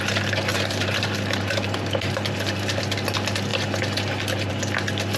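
A utensil beating an egg and cheese mixture in a plastic jug, making quick, irregular clicks and taps against the jug, over a steady low hum.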